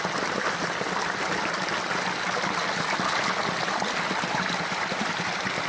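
A small stream flowing over rocks in a little cascade, a steady splashing rush of water, with one brief click about three and a half seconds in.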